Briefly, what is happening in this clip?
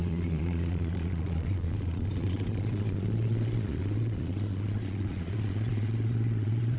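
Challenger main battle tank's V12 diesel engine working hard as the tank drives on a dirt arena. The engine note rises and falls several times as it speeds up and slows, over the rattle of its tracks.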